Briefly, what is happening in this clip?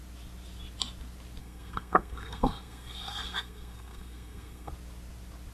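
Handling of a large hardback book's heavy glossy pages.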